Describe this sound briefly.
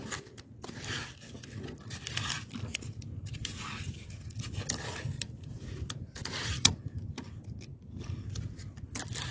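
Fishing line being hand-wound around a jug-fishing float while a hooked fish is hauled in: scraping and clicking of hands and line against the float.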